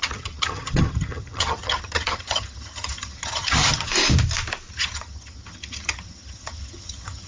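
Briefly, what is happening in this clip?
Steel saw chain clinking and rattling in the hands as it is threaded around the sprocket and onto the bar of a Husqvarna Rancher 455 chainsaw: irregular clicks and jingles, with a couple of duller knocks from the saw being handled.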